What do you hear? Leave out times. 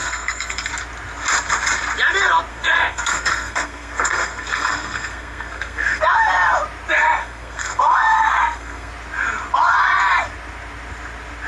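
A video played back through a small speaker and re-recorded: high-pitched yelling voices with sharp cracks and knocks throughout, as a game console is being smashed.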